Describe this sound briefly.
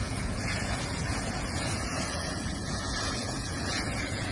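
A Royal Navy minehunter's engines running as it manoeuvres in close to a moored warship: a steady low rumble under a rushing noise, with no distinct impact.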